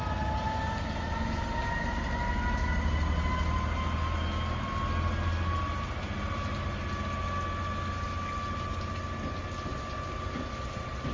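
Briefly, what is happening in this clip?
DB Cargo Class 66 diesel locomotive accelerating away with a train of flat wagons.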